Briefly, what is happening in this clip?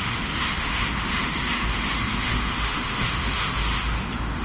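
Steady low rumble of wind on the microphone over the whir of a baitcasting reel being cranked to bring a topwater lure back.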